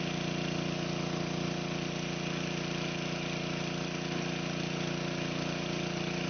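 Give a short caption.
Engine of a large water pump running steadily with a loud, even drone.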